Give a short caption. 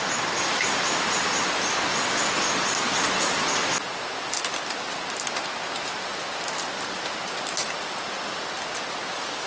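A tool striking wood: scattered single knocks.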